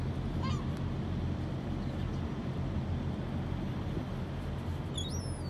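Herring gulls calling: a short call a little under half a second in and a high, sweeping call near the end, over a steady low rumble.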